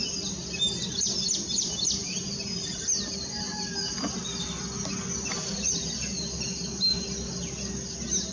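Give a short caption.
Birds calling: scattered short, high chirps.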